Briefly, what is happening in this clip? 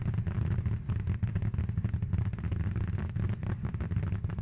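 Massed barrage of voladores (Asturian skyrockets) launching and bursting, so many at once that the bangs overlap into one unbroken, heavy din with no pause.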